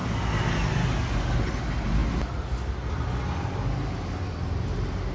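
Steady low background rumble, like distant road traffic.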